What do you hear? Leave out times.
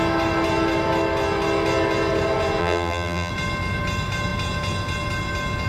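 Distant CSX freight locomotive's air horn.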